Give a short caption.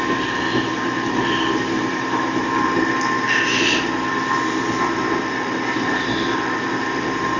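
Steady hum of a CO2 laser engraver and its fume filter box running during an engraving pass, with a few brief, faint higher whirs as the laser head moves.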